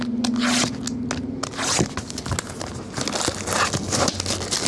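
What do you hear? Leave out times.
Trading card pack wrappers and plastic sleeves being torn open and crinkled by hand, with frequent small taps and clicks as the cards are handled.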